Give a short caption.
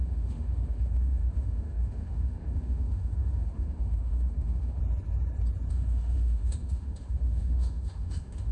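A steady low rumble throughout.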